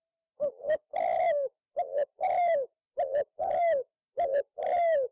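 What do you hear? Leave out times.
Spotted dove (tekukur) cooing, a recorded lure call with clean silence between notes. It starts with short phrases of a few coos.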